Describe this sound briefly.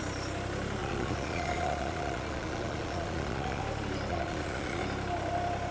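New Holland 3630 tractor's diesel engine running steadily under field load with the throttle set at 2500 rpm, the revs pulled down by about 1000 rpm: the owner takes this for poor performance before the fuel pump and turbo are modified.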